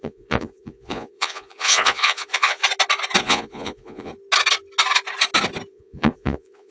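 Kitchen clatter: dishes and utensils knocking and clinking in a rapid series of short taps, with two denser bursts of rattling, over a steady faint hum.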